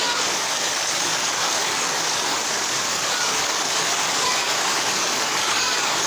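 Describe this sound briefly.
Heavy rain mixed with hail falling steadily, a dense even hiss.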